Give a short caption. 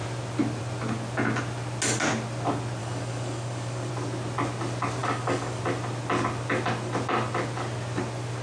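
Small, irregular clicks and ticks of a screwdriver working the mounting screws of an EVGA liquid-cooler pump head.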